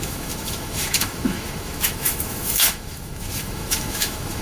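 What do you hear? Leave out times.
An SD card's cardboard-and-plastic retail pack being torn open by hand, without scissors: scattered crinkling and rustling.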